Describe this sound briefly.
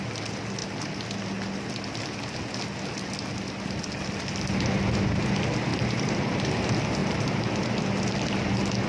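Steady rain falling on leafy garden plants and a flat sheet, a hiss dotted with the ticks of individual drops, over a steady low hum.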